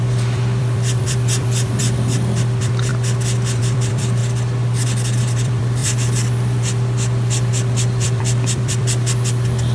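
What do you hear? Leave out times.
Twin-tip marker nib scratching across paper in spells of rapid back-and-forth colouring strokes, faint, over a steady low hum.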